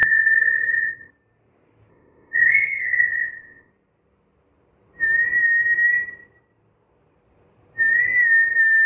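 Black-capped lory whistling four times: each call is one clear, steady whistle about a second long with a slight rise at the start, the calls a couple of seconds apart.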